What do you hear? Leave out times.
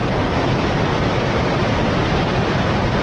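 Waterfall: fast river water cascading over rocks in a steady, even rush.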